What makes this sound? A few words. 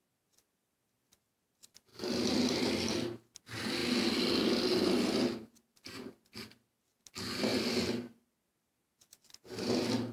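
gear motor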